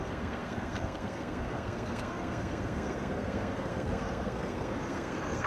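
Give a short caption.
Steady low rumble and rushing water of a container ship passing close, its bulbous bow pushing a breaking bow wave.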